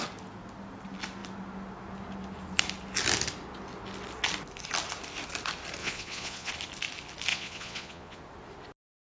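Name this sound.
chisel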